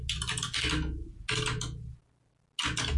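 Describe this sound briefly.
Typing on a computer keyboard.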